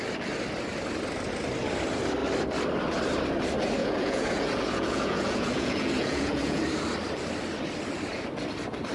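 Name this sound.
road traffic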